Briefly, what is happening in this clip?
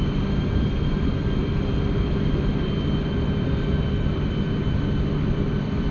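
Steady low rumble of a distant engine with a low hum, unchanging throughout.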